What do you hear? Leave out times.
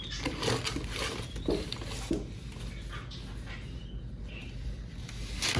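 Irregular clicks, knocks and rattles of a Stanley FatMax tape measure being handled by a capuchin monkey, its extended steel blade and case knocking against the plastic high chair.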